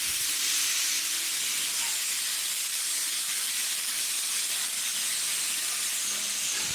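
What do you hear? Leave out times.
Loud, steady hiss of steam escaping from the standing steam locomotive C22, a 1902 Beyer Peacock 2-6-0 tender engine.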